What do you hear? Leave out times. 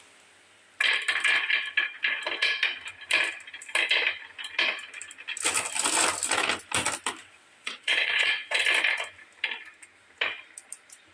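Many small coloured balls rolling along a wooden rail and down wooden spiral tracks, clicking against the wood and each other.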